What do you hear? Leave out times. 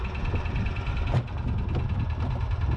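Fishing boat's engine running steadily with a fast, even mechanical pulse.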